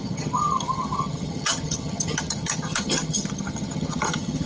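Clicks from a car stereo head unit being handled and turned over in the hands: a sharp click about one and a half seconds in, a quick run of lighter clicks after it, and another sharp one near the end, over a faint steady low hum.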